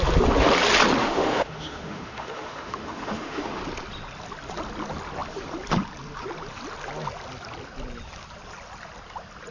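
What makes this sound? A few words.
river water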